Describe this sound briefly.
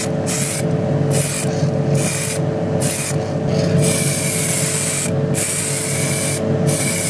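Compressed-air paint sprayer hissing in many short bursts as paint is sprayed onto small die-cast metal parts.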